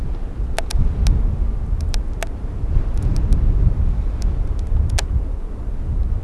Lithuania, Utena, freezing tree in wind
close-up recording of freezing tree in a wind
15 December 2012, 20:20